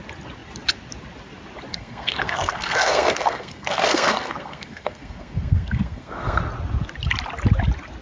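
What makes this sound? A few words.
paddling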